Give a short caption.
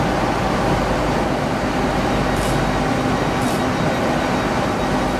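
Class 47 diesel locomotive running slowly as it hauls a train of coaches over curved trackwork.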